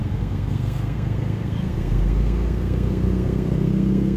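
Heavy diesel truck engine running, its revs climbing about two seconds in and holding higher.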